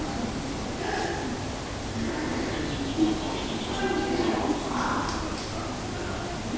The ladies living at the Waldheim, Bad Salzuflen, having dinner. The staircase making the soundscape oddly shifting.